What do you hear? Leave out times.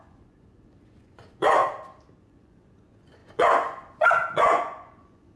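Golden retriever puppies barking: five short, sharp, high barks.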